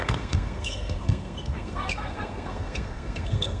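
Volleyball struck in a rally in an indoor arena: a jump serve about a third of a second in, another contact about a second later, and the loudest hit, an attack at the net, just before the end. Faint short squeaks and calls can be heard between the hits.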